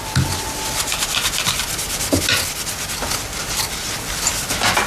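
Cutlery clinking and scraping on plates during a meal: a scatter of small clicks and scrapes, with a sharper clink about two seconds in and a few more near the end.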